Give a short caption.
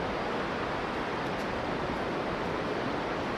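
Steady wash of surf breaking along a flat sandy beach, a continuous even hiss with no distinct single wave.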